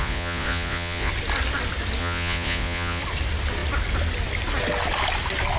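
Fish splashing and thrashing at the surface of a crowded pond, louder about five and a half seconds in, over a steady low rumble.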